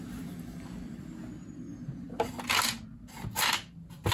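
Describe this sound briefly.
A small vacuum cleaner running with a steady hum that slowly fades, small bits clicking and rattling as they are sucked out of a plastic toolbox.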